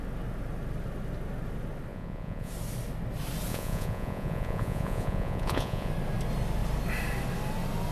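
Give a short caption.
Car driving, heard from inside the cabin: a steady low engine and road rumble.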